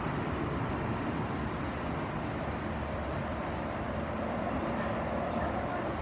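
Toei Shinjuku Line subway train, set 10-470, running through the tunnel as heard from inside the passenger car: a steady, loud rumble of wheels and running gear. A faint rising whine comes in about four and a half seconds in.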